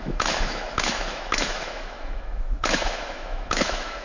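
Five shots from a Glock pistol in .40 S&W, fired one-handed at steel targets: three about half a second apart, a pause of over a second, then two more.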